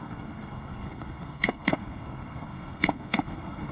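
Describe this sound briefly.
Computer mouse button clicks.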